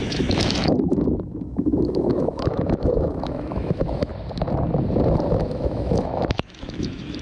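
Strong thunderstorm wind buffeting a GoPro's microphone, with heavy rain and drops ticking on the camera. The high hiss drops away about half a second in, leaving a lower, rougher rush.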